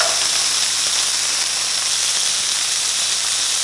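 Halloumi slices and bacon rashers frying in a non-stick frying pan, sizzling steadily.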